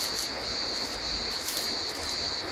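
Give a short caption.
Steady high-pitched trilling of an insect chorus, crickets, with scattered sharp clicks.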